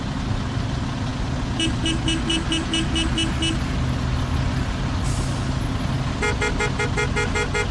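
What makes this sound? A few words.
road traffic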